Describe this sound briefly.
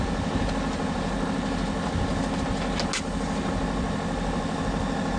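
Steady mechanical hum inside a truck cab.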